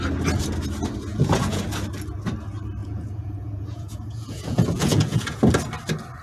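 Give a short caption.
Two border collie puppies play-fighting: low puppy growls and grunts, with claws and paws clicking and scrabbling on wooden deck boards.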